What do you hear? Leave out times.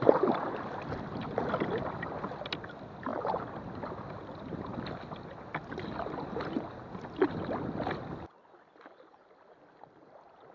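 Kayak moving through shallow creek riffles: running water splashing around the hull.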